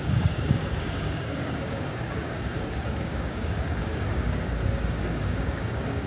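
Steady outdoor city ambience: a continuous hiss over a low rumble, with a couple of brief low bumps about half a second in.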